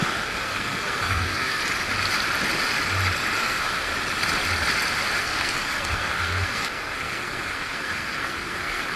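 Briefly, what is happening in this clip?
Steady rush of flowing river water.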